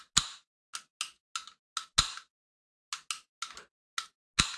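Airsoft Hi-Capa 2011 pistol's frame mechanism clicking as it is worked by hand: about fifteen sharp metal clicks at an uneven pace, some in quick pairs, three of them louder.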